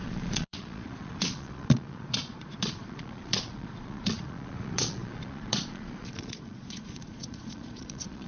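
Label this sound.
nut shells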